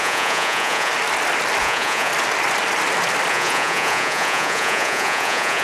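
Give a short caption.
Applause from many members of parliament: steady clapping from a large group of hands.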